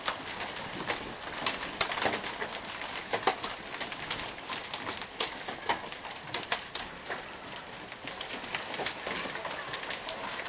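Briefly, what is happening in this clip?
Hailstorm: hailstones falling and striking the yard in a dense, irregular patter of sharp ticks and knocks over a steady hiss.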